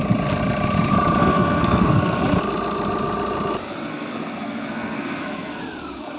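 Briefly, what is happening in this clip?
Tata Intra V30 pickup's diesel engine idling.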